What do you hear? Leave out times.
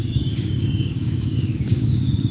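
Wild birds calling in trees.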